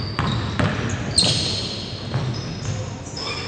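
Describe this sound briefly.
Basketball being dribbled on a hardwood gym floor, bouncing at an uneven pace, with sneakers squeaking sharply on the court between bounces.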